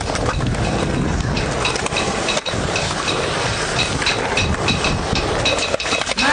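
Skateboard wheels rolling over the concrete of a skatepark bowl: a steady rumble with a few sharp clacks from the board.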